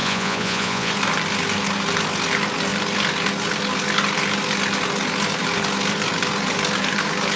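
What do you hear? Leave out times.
Ankarsrum Assistent stand mixer running steadily, its motor humming with a clatter of dough as the turning bowl kneads crumbly cookie dough.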